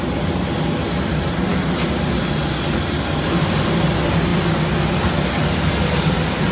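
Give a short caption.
Steady low droning hum of airport ramp machinery beside a parked jetliner, heard from inside a jet bridge.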